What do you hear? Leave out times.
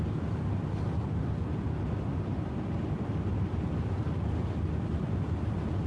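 Steady low rumble of a vehicle driving on a wet highway, heard inside the cab: engine and tyre noise on the wet road surface.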